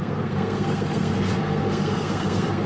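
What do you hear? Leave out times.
Boat engine running steadily, a low, even hum.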